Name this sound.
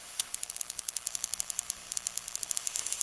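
hub motor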